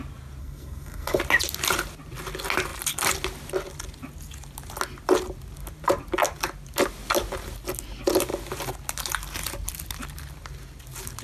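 Pearl slime being squished and pressed by hand, making irregular sticky clicks, pops and crackles. The clicking starts about a second in and comes in quick clusters.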